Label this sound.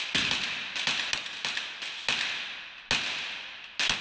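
pistol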